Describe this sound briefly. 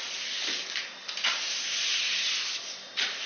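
Angled broom sweeping a wooden floor.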